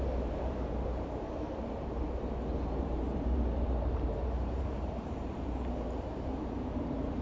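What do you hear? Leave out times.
Royal Navy AgustaWestland Merlin HM2 helicopter, a three-engined turboshaft machine, flying past.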